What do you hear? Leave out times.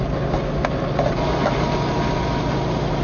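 Steady low mechanical hum.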